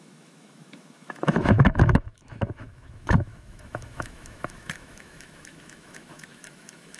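Gloved arm and sleeve brushing and bumping against a chest-mounted action camera: a loud burst of scraping knocks about one and a half seconds in, another single knock a moment later, then a string of faint clicks, about three a second.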